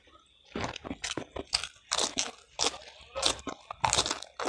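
Close-up crunching and chewing of a mouthful of raw cabbage leaf wrapped around food. After a short pause it sets in about half a second in as a quick, irregular run of crisp crunches.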